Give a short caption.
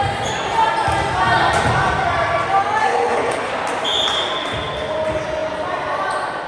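Volleyball rally in a large, echoing gym.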